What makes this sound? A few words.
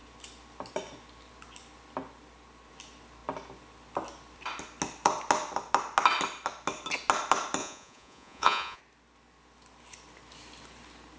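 cutlery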